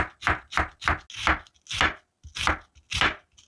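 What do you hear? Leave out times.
Chef's knife chopping green onions on a wooden cutting board.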